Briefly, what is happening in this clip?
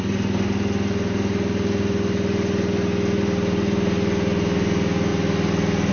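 A few sharp clicks and knocks.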